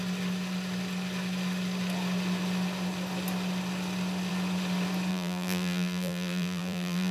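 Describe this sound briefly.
Eudora Supernova 1002 front-loading washing machine running, its motor giving a steady hum while the drum speeds up from tumbling toward a spin, the wet laundry pressing against the drum wall.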